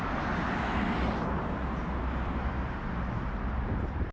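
Road traffic on a city street: a steady rumble of passing cars. It cuts out abruptly near the end.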